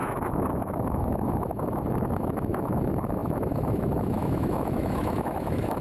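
Wind rushing over the microphone of a handlebar-mounted camera on a moving bicycle. Under it runs a steady rumble of tyres on asphalt, with small knocks and rattles as the bike goes over the road surface.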